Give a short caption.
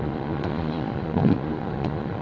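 Steady in-car road and engine noise of a car driving on a wet road.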